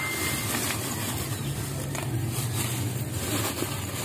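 A thin plastic bag crinkling as it is stuffed among lumps of charcoal in a metal charcoal stove, as kindling to light it, over a low steady rumble. A chime-like ding fades out in the first second.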